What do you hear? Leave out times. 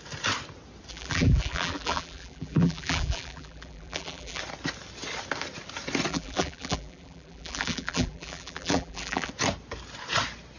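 Slime being squished, pressed and stretched by hand: an irregular run of sticky clicks, pops and crackles as air pockets burst.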